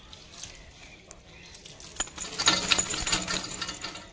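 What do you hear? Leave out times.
Water from a garden hose splashing over a wet dog's coat and onto the concrete floor as the shampoo is rinsed off.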